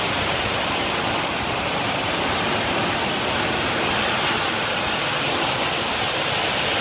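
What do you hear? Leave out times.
Pressure washer wand spraying a high-pressure water jet against a concrete ceiling: a steady, loud hiss without a break.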